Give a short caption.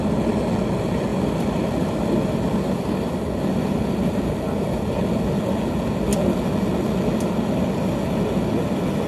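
Gas lighter torch flame burning with a steady rushing sound, playing on a copper pipe while a thin low-temperature 'welding' rod is melted against it.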